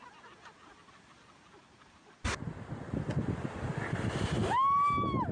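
Wind on the phone microphone with surf, starting suddenly about two seconds in after a quiet stretch. Near the end a person gives one high drawn-out call.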